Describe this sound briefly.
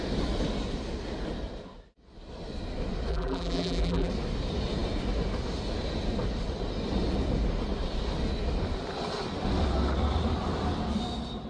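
Loaded coal train passing close by: steel wheels rumbling and clacking over the rails.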